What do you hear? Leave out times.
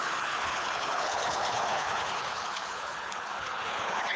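Road traffic passing.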